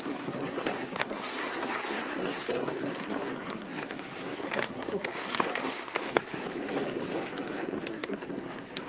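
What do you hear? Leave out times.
Mountain bike rolling fast over a dirt woodland trail, picked up through a camera mounted on the bike.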